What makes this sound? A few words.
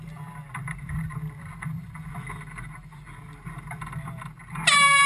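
air horn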